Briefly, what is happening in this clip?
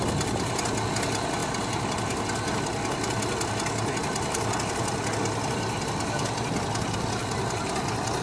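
Engine of a large vintage steel-wheeled tractor running steadily under load as it pulls a plough, with a fast even beat. It runs easily, with no hint of labouring.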